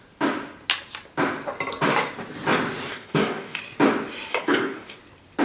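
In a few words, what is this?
hammer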